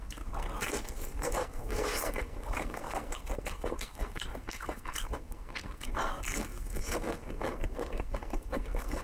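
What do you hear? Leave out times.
Chewing a crispy breadcrumb-coated fried chicken cutlet: a steady crackle of crunching.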